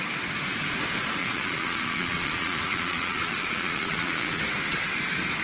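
OO gauge model trains running on the layout: a steady hum and rattle of small electric motors and wheels on the track.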